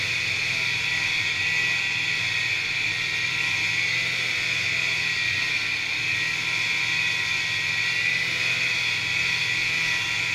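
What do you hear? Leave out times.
Snowmobile running at a steady trail-riding speed, the engine note wavering slightly up and down, with a strong steady high whine over it.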